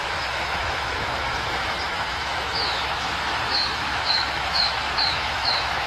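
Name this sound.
bird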